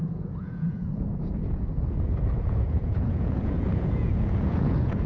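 Wind rushing over the camera microphone as the Mako hyper coaster train drops down its first hill, getting louder from about two seconds in as the train picks up speed.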